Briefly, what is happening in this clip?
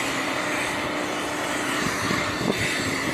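A steady mechanical drone with a constant low hum, broken by a few scattered knocks.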